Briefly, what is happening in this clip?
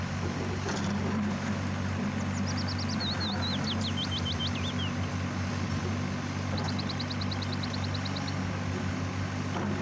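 Heavy diesel engines running steadily as a hydraulic excavator works, with truck engines idling alongside.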